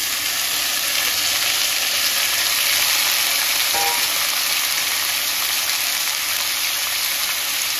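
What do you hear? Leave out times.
Chopped green beans sizzling steadily in hot oil in a pan, the frying hiss starting suddenly at the outset, with a few light taps later on.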